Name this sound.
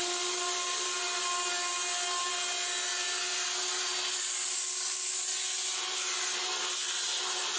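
CNC router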